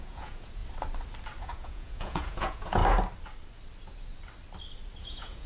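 Light clicks and rubbing from a silicone rubber mould being handled over a plastic tray, with one louder knock about three seconds in.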